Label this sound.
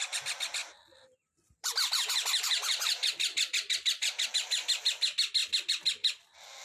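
parrot chicks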